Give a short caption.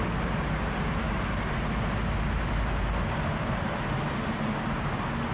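Steady outdoor traffic noise.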